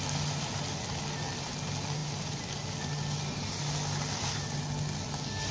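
Masala-coated potatoes frying in a non-stick pan with a steady sizzle as they are stirred with a silicone spatula, over a low hum.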